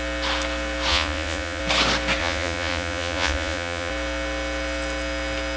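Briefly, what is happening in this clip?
Low, steady electrical mains hum on the hall's microphone and broadcast audio feed.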